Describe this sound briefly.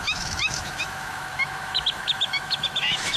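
Black-winged stilts calling.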